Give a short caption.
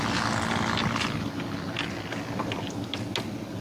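Boat engine running steadily with a low hum.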